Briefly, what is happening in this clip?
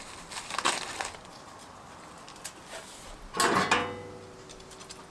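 Gloved hands rubbing and handling a raw, marinade-coated whole chicken in a stainless steel tray, irregular wet rubbing noises.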